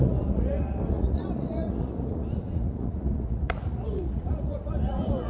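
Ballpark ambience at a softball game: distant shouts and chatter from players and spectators over a steady low rumble, with one sharp crack about three and a half seconds in.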